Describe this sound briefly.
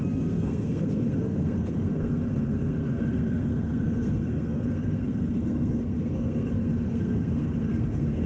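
Airbus A320-214's CFM56 jet engines running at low taxi thrust, heard inside the cabin over the wing: a loud, steady low drone with a faint whine above it that does not change.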